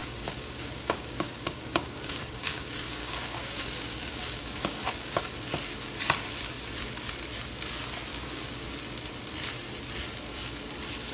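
Ground beef and rice sizzling in a metal skillet as a spatula stirs through them, with scattered light clicks and scrapes of the spatula against the pan.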